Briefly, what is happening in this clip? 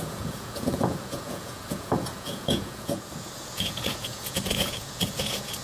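A pestle crushing and grinding brittle dried indigo pigment flakes by hand.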